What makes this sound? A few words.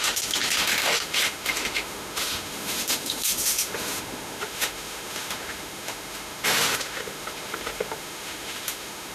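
aluminium foil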